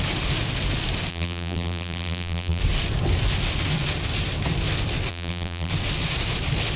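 Heavy storm rain beating on a car's windshield and body while gusty wind buffets the car, heard from inside the cabin as it drives. The noise is loud and steady, with a low rumble underneath.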